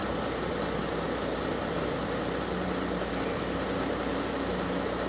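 Outboard motor of a small inflatable rescue boat running steadily under way, its hum wavering slightly in pitch.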